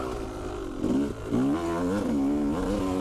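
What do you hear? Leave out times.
Yamaha YZ250 single-cylinder two-stroke dirt bike engine being ridden, its pitch climbing as it accelerates and dropping back, over and over.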